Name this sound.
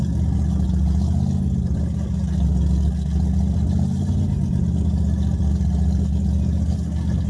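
engine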